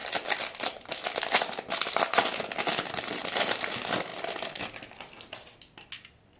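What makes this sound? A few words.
plastic bag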